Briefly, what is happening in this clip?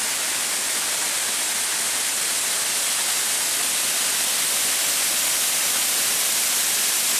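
Waterfall.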